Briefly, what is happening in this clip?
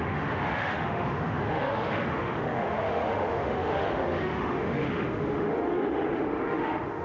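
Twin General Electric F404 turbofan engines of an F/A-18C Hornet, a loud continuous jet roar through the takeoff and climb-out.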